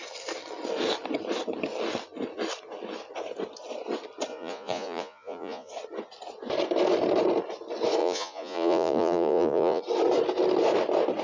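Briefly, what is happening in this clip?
A gloved hand scraping and crushing thick, fluffy freezer frost.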